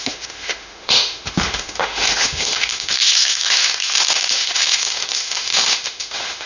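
Foil wrapper of a Magic: The Gathering booster pack crinkling and tearing as it is handled and opened: a sharp crackle about half a second in, a dull knock, then dense crinkling through the middle that thins out near the end.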